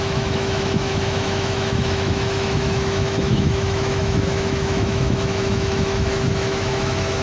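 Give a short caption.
Truck-mounted crane's engine running steadily: a constant whine over a low rumble.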